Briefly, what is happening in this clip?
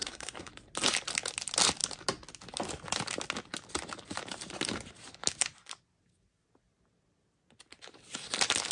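Plastic candy bag of Skittles Gummies being crinkled and torn open.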